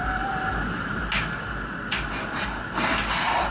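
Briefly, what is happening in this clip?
Chef's knife slicing raw chicken breast on a wooden cutting board, heard faintly.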